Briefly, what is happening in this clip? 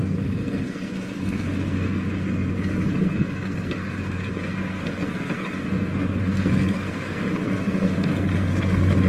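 Kubota combine harvester's diesel engine running steadily under load as it cuts and threshes rice, with the sound changing abruptly a few times where shots are cut together.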